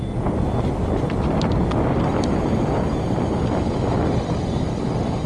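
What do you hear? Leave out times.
Wind rushing over the microphone outdoors, a steady low rumble with scattered faint clicks.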